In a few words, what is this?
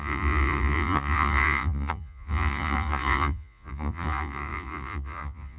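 drone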